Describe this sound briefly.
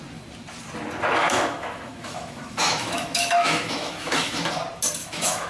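Stainless steel pots and a metal ladle knocking and clinking as food is served out into the pots, a scattered run of clatters with one short metallic ring.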